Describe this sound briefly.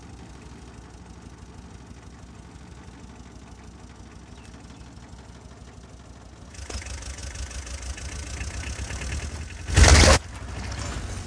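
A vehicle engine running steadily.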